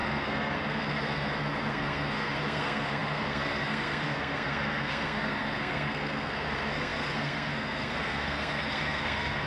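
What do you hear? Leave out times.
The four Rolls-Royce AE 2100D3 turboprop engines of a C-130J Super Hercules running as it taxis: a steady drone with a low, constant propeller hum beneath it.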